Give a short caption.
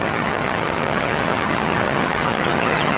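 Steady hiss with a low hum from an old film soundtrack, growing slightly louder.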